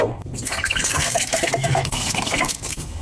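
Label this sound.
pouring milk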